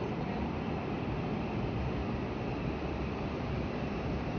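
E6 series shinkansen pulling into the platform: a steady, even rumble of the train running past.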